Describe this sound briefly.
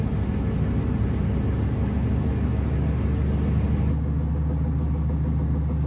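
Samsung front-loading washing machine running, its motor turning the drum with a steady low hum and a few held tones.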